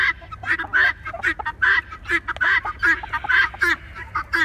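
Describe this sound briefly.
Guinea fowl calling loudly, short calls repeated in quick succession.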